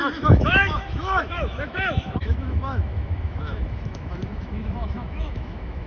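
Footballers' voices calling out across a training pitch, loudest about half a second in, over the thuds of running feet and kicked balls on grass.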